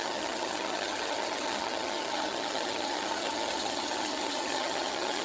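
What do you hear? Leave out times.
Volvo FH16 500 log truck's 16-litre straight-six diesel running steadily on a descent, heard from the trailer together with a steady rush of tyre and gravel noise.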